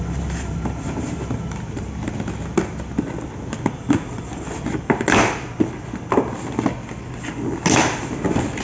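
Paper gift bag rustling and crinkling as it is pulled open and rummaged through, with scattered sharp crackles, the loudest about five and seven and a half seconds in.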